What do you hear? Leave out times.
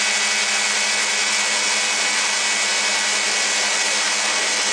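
Quicksilver MX ultralight's two-stroke engine and pusher propeller running at low power.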